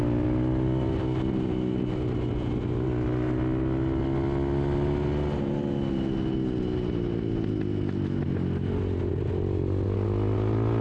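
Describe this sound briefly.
Motorcycle engine heard from on board, pulling hard and rising and falling in pitch several times as the throttle opens and closes through gear changes.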